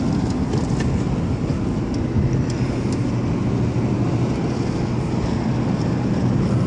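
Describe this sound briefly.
A semi truck's diesel engine running with a steady low hum, heard inside the sleeper cab, with scattered short clicks.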